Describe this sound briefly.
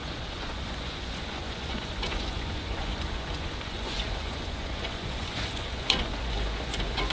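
Frog legs, sliced onion and spring onions sizzling in a wok, with a scatter of light clicks and taps from chopsticks stirring them.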